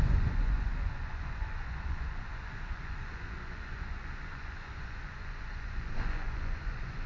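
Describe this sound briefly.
Train running at speed, heard from inside the carriage.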